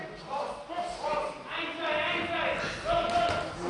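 Voices calling out at ringside during a boxing bout, several separate shouts in a large hall, quieter than the commentary.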